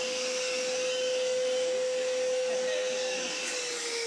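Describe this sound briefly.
Vacuum cleaner switched on.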